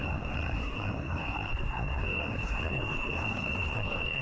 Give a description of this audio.
At Albertov, just behind the Church of St. Apollinaire is long staircase downwards the Studničkova street, where you can find areal of the hospital and other Charles University buildings. The Botanic garden is very close from there. This place is very quiet and beautiful during summer evenings and nights. Along the staircase are small shrubs and benches. You can meet there just loud crickets and very silent lovers during the August. Memories of the summer night and the chorus of crickets.